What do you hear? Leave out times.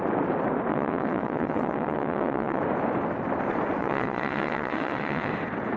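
Steady rush of the airstream over the camera microphone of a paraglider in gliding flight.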